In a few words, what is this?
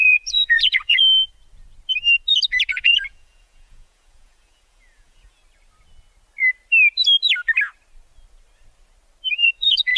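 bird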